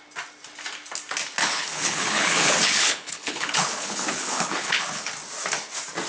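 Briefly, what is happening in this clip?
Packing tape being cut and torn from a cardboard shipping box.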